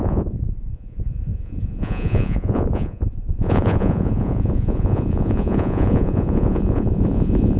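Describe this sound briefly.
Strong wind buffeting the phone's microphone: a loud, low, noisy rush that swells and eases in gusts, dropping away briefly a few times.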